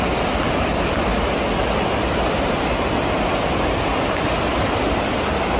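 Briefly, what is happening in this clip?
Steady rush of a fast-flowing creek and waterfall.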